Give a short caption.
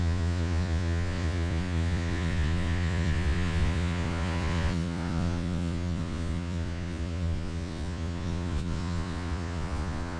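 Busy city road traffic: a steady low rumble of motor vehicles.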